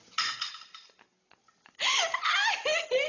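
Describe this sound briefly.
Cutlery clinking and scraping against a plate in a series of separate strokes.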